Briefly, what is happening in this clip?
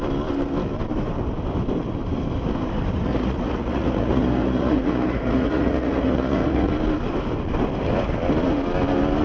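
Enduro dirt bike engine, revving up and down again and again while it is ridden along an off-road trail, over a constant rough rumble.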